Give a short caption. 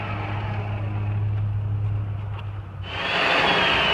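Chainsaw cutting up in the tree, its revs falling away as a cut finishes.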